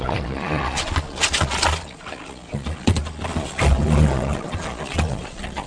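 Scattered clicks and knocks of a fish being handled and unhooked with pliers on a boat's deck mat, over a low uneven rumble.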